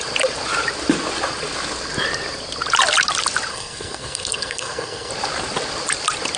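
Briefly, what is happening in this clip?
Shallow stream water trickling, with scattered splashes and small knocks as hands work in the water.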